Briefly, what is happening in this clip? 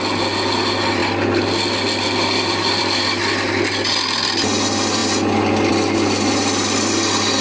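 Wood lathe spinning a honghuali blank while steel cuts into it.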